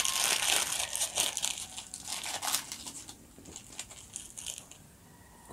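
Thin plastic packaging bag crinkling and rustling as it is opened and a rubber phone holder is pulled out of it, dying away about halfway through into a few faint ticks.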